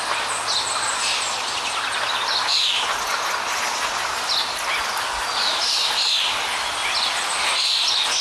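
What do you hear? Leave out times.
Birds chirping and calling: many short, high chirps and quick sweeping notes, scattered throughout over a steady background hiss.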